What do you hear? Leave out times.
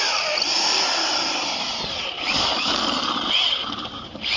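Electric hand drill boring through the lock of a motorcycle's locking fuel cap, its bit grinding into the metal, done because the key was lost.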